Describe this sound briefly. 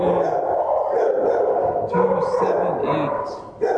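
Many dogs barking at once in shelter kennels, a continuous loud din of overlapping barks.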